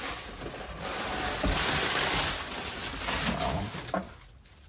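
Plastic bubble-wrap packing and foam rustling and crinkling as hands rummage through a cardboard box, with one sharp knock about one and a half seconds in. The rustling dies away shortly before the end.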